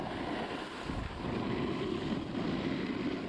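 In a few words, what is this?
snowboard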